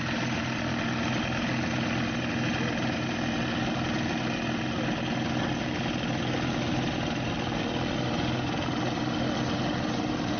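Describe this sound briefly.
Single-cylinder diesel engines of two walk-behind hand tractors running together at high throttle as they are driven through paddy mud, a loud, steady, rapid pulsing with no let-up.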